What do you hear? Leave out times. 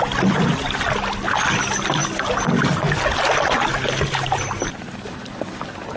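Kayak paddle strokes.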